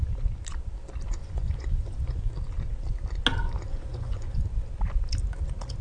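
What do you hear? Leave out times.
Close-miked chewing of soft lontong rice cake in coconut vegetable curry, with wet mouth sounds. A few light clicks of cutlery on the glass bowl.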